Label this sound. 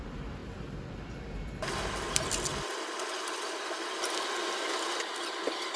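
handling noise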